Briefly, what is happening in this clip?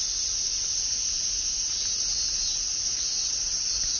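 Steady, unbroken high-pitched chorus of insects, with a low rumble underneath.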